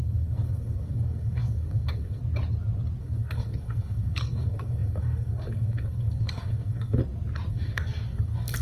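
A person chewing a soft green tea mochi, with scattered small wet mouth clicks and smacks. A steady low hum runs underneath.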